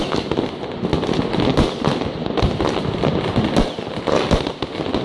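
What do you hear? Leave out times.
A fireworks display: constant crackling of firecrackers under repeated sharp bangs of bursting shells.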